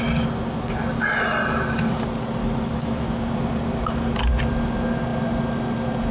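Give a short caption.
Computer mouse clicks, single and in quick pairs, at irregular intervals over a steady low hum.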